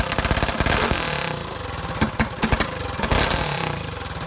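Freshly built Ducar 212cc single-cylinder hemi engine with a Tillotson carburetor running, its speed rising and falling unevenly. It is running way rich, with the low-speed mixture screw about 2.5 turns out.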